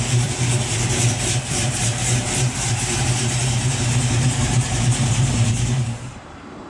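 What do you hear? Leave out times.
A Camaro SS's LS3 V8 idling steadily.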